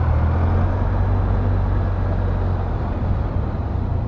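Can-Am Spyder three-wheeled motorcycle riding along, its engine humming steadily at low speed under a steady rush of wind and road noise.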